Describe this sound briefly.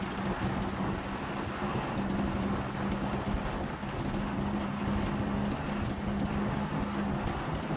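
Steady drone of a moving intercity coach bus, engine hum and road noise heard from inside the cabin near the windshield.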